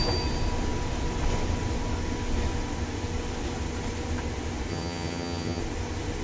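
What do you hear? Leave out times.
Cabin noise of a MAN Lion's City articulated bus with a biogas engine under way: a steady low engine and road rumble.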